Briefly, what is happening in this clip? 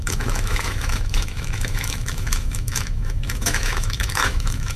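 Clear plastic parts bags crinkling as they are handled and opened, with a few sharp clicks.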